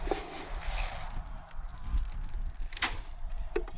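A plastic scoop digging and scraping through feed inside a plastic barrel, with a few sharp knocks, the loudest about three seconds in.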